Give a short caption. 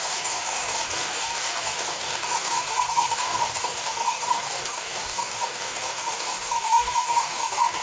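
Horizontal band sawmill running, its blade cutting lengthwise through a large timber beam: a steady mechanical noise with a whining tone that swells and fades.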